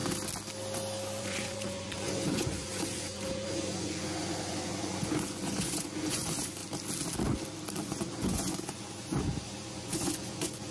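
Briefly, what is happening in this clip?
Aeroswift vacuum cleaner running with a steady motor hum, sucking up crunchy debris that rattles and crackles through it in irregular clicks.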